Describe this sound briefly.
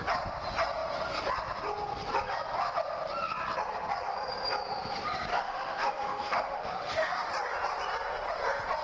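A pack of small dogs barking and yipping over one another without a break, a dense, steady din of overlapping barks.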